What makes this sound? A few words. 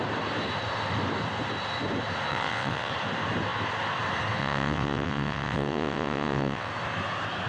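jet airliner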